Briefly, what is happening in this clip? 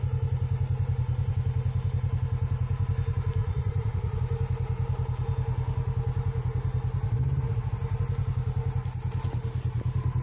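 Polaris RZR XP1000's parallel-twin engine running at low revs as the UTV crawls over rock ledges.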